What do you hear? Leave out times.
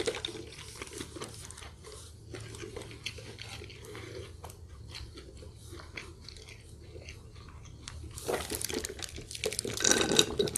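Close-miked eating sounds: chewing McDonald's fries.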